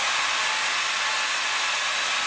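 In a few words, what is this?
wire puller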